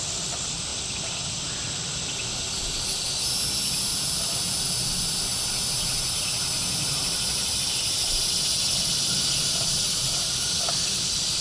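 Steady high-pitched chirring of insects, stepping up a little about three and a half seconds in.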